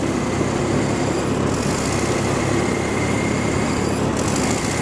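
Vintage Ford N-series tractor's four-cylinder flathead engine running steadily under load as it pulls a disc harrow through worked soil.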